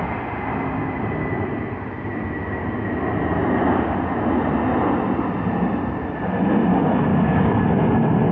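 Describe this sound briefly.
Jet airliner passing low overhead.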